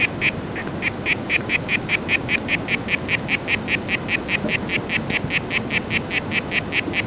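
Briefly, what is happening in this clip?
Harlequin poison frog (Oophaga histrionica) calling.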